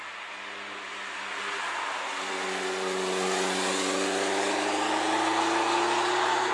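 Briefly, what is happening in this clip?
Opel Speedster's engine accelerating past on a wet track.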